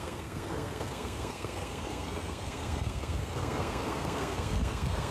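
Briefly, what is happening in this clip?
Heavy rain pouring steadily, an even hiss of water.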